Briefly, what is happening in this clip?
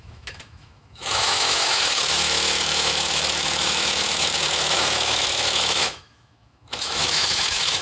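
Reciprocating saw running and cutting through the metal tubing of a tent frame, in four runs.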